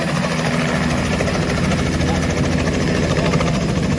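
Light two-bladed helicopter flying in low and descending, its rotor chopping in a fast, even beat over the steady engine sound.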